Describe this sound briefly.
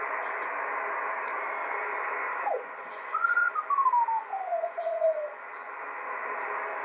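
Kenwood TS-130S HF transceiver's speaker playing 20-metre band noise and signals while the tuning knob is turned.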